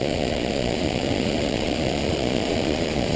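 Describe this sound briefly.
Wind buffeting the action camera's microphone: a steady low rumble.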